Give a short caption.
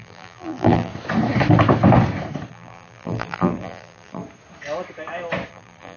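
Steady high insect chirring, from crickets, with scattered faint knocks.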